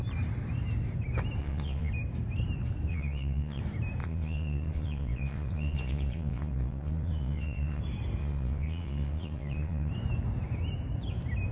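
A songbird chirping in a long run of short, quick notes over a steady low background rumble.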